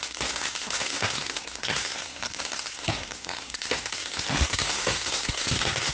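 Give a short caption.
Firework fountain burning: a steady hiss of spraying sparks, dense with sharp crackles and pops throughout.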